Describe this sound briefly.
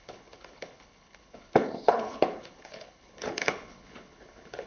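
Toy box packaging being opened: a clear plastic window crinkling and cardboard scraping as it is pulled apart.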